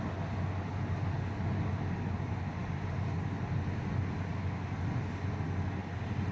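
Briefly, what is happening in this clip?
Steady road and engine noise of a car driving along, heard from inside the cabin, with a constant low drone.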